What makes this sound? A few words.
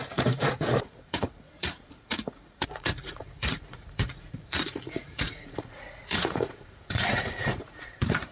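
knocks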